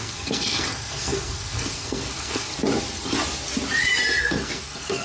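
Wooden spoon stirring and scraping masala in an aluminium pot, knocking against the pot over and over, over a light sizzle as the spices fry in oil. A brief high squeal sounds about three and a half seconds in.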